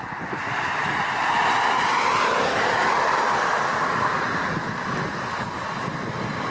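A car passing on the road, its tyre and engine noise swelling to a peak about two seconds in and then slowly fading away.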